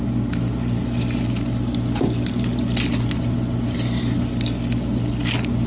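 Slime being squished and stretched by hand, with scattered small clicks and pops and one sharper pop about two seconds in, over a steady low hum.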